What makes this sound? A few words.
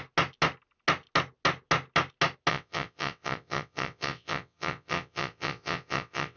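hammer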